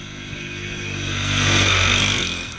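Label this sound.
ATV engine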